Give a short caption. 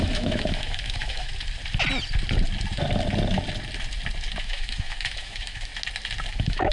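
Underwater sound heard through a camera housing: a steady crackling hiss with scattered sharp clicks.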